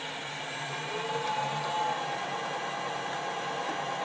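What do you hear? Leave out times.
Colchester Bantam metal lathe starting up.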